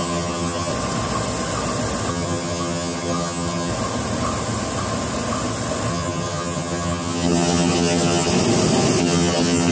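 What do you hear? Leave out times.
Diesel locomotive engine idling steadily.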